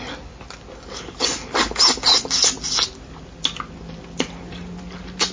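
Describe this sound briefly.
Wet smacking and sucking mouth sounds of a person eating smoked catfish head by hand.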